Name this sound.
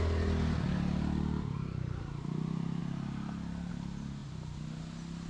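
drone motors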